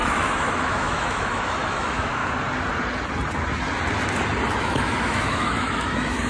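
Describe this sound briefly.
Steady road traffic noise: cars running on the road alongside, heard as an even roar of tyres and engines.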